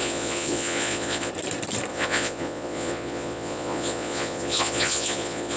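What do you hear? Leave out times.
Wet floral foam being squeezed and crumbled by rubber-gloved hands in soapy water.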